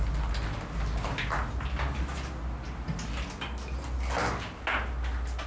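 Irregular scuffs, scrapes and knocks of footsteps and movement on a debris-strewn floor, over a low handling rumble from the handheld camera, with two sharper knocks about four and four and a half seconds in.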